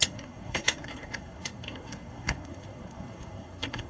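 Irregular small sharp clicks and snaps of thin metal as a perforated RF shield can is pried and worked loose from a modem's circuit board.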